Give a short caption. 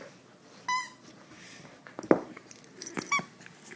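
A string of short, high squeaks, some with a rapid flutter, during German Shepherd puppy play.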